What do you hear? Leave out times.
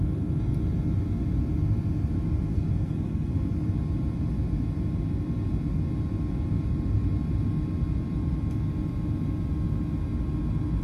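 Boeing 737-800's CFM56 turbofan engines spooling up to takeoff thrust.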